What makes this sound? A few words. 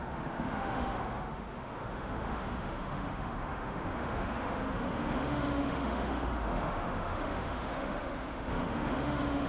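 vehicle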